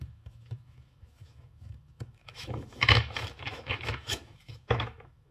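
A deck of oracle cards being shuffled by hand: cards sliding and rubbing against each other in short flurries, busiest from about three to five seconds in, then stopping.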